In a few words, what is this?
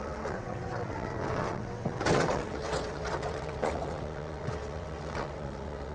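skid steer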